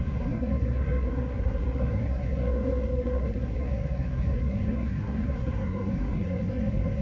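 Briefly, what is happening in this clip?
Gosport Ferry's engines running steadily under way, heard on board: a constant low drone with a few steady whining tones over it.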